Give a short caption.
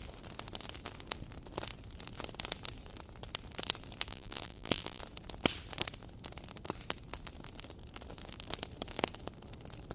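Wood fire crackling in a fireplace: irregular snaps and pops over a faint steady hiss.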